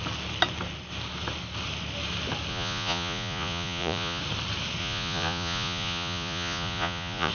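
Grated carrots and onion sizzling in a frying pan while a wooden spatula stirs them, with scattered sharp clicks as the spatula knocks and scrapes the pan.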